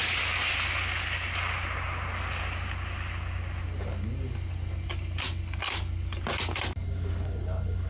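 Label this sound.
rifle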